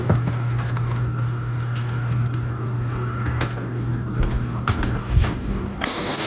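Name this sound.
aerosol spray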